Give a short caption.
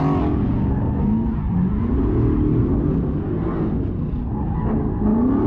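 Car engines revving hard, rising and falling in pitch again and again, as cars spin donuts and burnouts in a pit.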